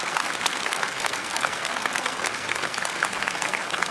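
Large concert audience applauding: dense, steady clapping from many hands.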